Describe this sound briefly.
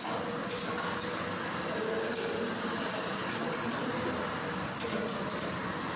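Passenger lift car travelling in its shaft.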